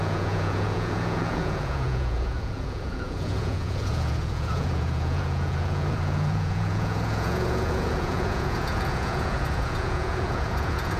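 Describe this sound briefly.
1969 Chevrolet dump truck's fuel-injected 427 big-block V8 running under load as the truck drives along a gravel road.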